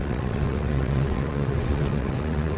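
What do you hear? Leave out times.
Silk saree rustling in brief strokes as it is handled and arranged.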